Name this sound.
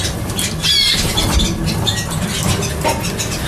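canary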